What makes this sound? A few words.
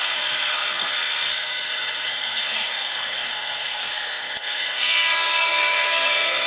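milling machine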